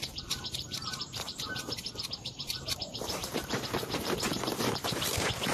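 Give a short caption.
Outdoor ambience of birds chirping and insects.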